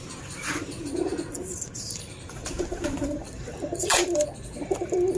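Domestic pigeons cooing in low, wavering calls. A single sharp knock comes a little over three and a half seconds in.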